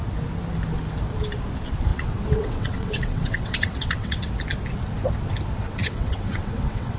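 Red fox chewing food: an irregular run of short, wet clicks and crunches, thickest in the middle.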